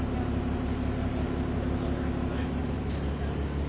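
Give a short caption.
Dennis Trident 2 double-decker bus's diesel engine and drivetrain heard from inside the passenger saloon, running steadily as the bus drives along.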